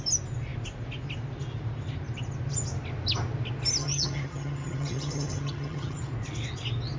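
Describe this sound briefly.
Caged blue-winged minlas giving a steady run of short, high chirps and twittering calls, over a steady low hum.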